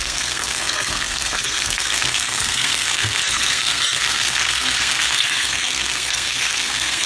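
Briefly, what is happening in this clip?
Steaks sizzling in hot oil in a skillet.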